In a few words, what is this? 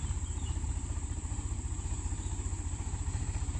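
tractor engine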